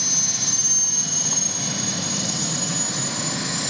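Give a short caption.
Bell Huey helicopter's Lycoming T53 turboshaft engine starting up: a turbine whine climbs steadily in pitch as the engine spools up, over the growing rush of the main rotor beginning to turn.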